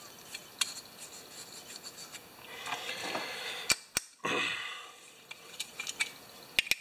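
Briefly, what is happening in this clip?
Small metal clicks and light scraping from a Tecumseh carburetor's float bowl and bowl bolt being fitted and screwed on by hand.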